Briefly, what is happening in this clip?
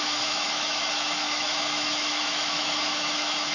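Unistar USM1325 CNC router spindle running steadily while its bit engraves letters into a wooden board: a steady motor whine over a hiss of cutting.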